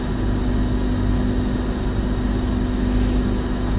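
Steady low hum with an even hiss, the background room noise of the recording, with one faint click just after the start.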